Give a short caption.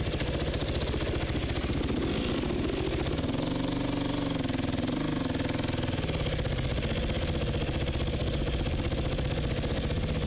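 Dirt bike engine running steadily under throttle, heard loud and close from the rider's helmet.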